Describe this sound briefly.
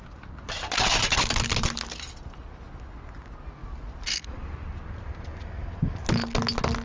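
A car tyre rolling over and crushing brittle objects: five separate spells of cracking and breaking.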